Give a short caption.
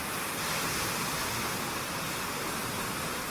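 Steady rush of sea surf churning and washing through shallow water.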